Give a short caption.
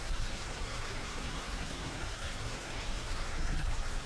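Steady rain falling, with a few short clicks early on and two louder low rumbles.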